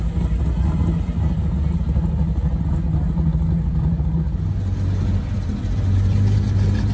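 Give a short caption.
Car engine running with road noise while driving.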